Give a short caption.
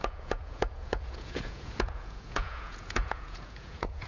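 An axe wedged in a firewood log being worked and knocked down onto a wooden chopping block to split the log.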